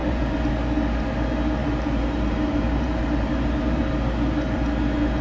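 Hwacheon Sirius 550 CNC vertical machining center powered up and humming steadily, several constant tones over a low hum, as its Z axis is checked for backlash.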